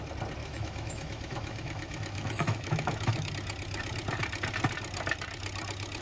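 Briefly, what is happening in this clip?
Engine of a vintage Ruston-Bucyrus 19-RB cable excavator running steadily, with bouts of louder clattering and rushing noise as the machine works.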